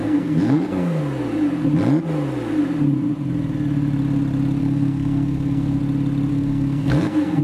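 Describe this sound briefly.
Porsche 911 Targa 4 GTS (991.2) 3.0-litre twin-turbo flat-six heard at the tailpipes, revved in a series of quick throttle blips.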